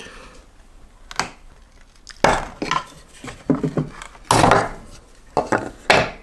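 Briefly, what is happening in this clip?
Hand-tool and power-tool work on parts of an old coffee grinder. It starts with scattered knocks and taps.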